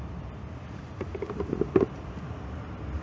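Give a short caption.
Motor oil pouring from a plastic quart bottle into a car engine's oil filler neck, over a steady low rumble.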